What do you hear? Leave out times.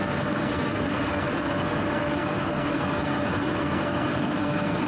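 Commercial blender motor running steadily, blending a milk-and-fruit milkshake in its jar.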